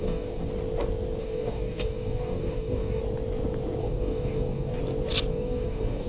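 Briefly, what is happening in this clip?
A steady low hum over room noise, with a few faint, scattered clicks and mouth noises from a person eating dahi golgappa.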